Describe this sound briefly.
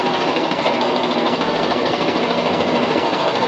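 GE GFQ14ESSNWW combination washer-dryer on its first spin of the wash cycle.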